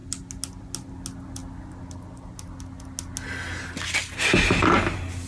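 Tarot cards flicking off the thumb one at a time as a deck is leafed through: a quick run of light, sharp clicks. Near the end a louder rustle and a soft thump as the deck is handled.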